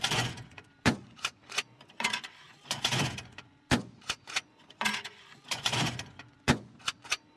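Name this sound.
shotgun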